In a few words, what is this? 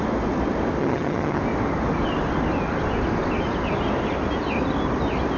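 steam locomotive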